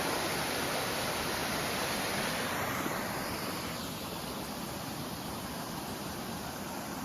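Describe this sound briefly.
Stream water pouring over a low line of stones into a shallow pool.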